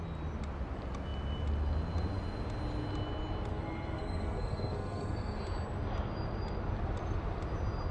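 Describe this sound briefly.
Soundtrack of a promotional video's dark opening played over a hall's PA.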